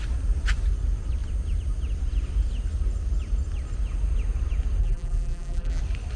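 Outdoor park ambience while walking: a steady low rumble with a few sharp footstep-like clicks. About one and a half seconds in comes a run of short, high, falling chirps lasting a few seconds, typical of a small bird or insect.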